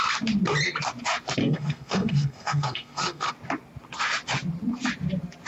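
Fingers scraping and sliding against a snug trading-card box while working its lid and contents free: a run of short, irregular scratchy rubs with light knocks, two or three a second.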